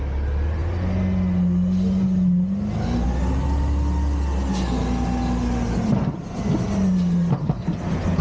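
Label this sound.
garbage truck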